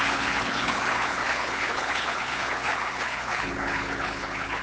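Congregation applauding steadily, with low sustained notes underneath that shift to a new chord about three and a half seconds in.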